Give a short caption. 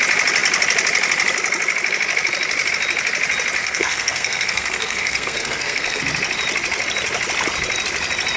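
Small electric motor of a miniature toy water pump running steadily at high speed, a continuous mechanical buzz.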